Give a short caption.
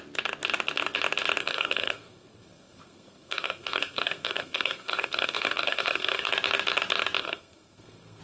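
Typing on a mechanical keyboard fitted with stock KTT Red Wine linear switches and Cherry-profile keycaps. It starts with a few scattered keystrokes.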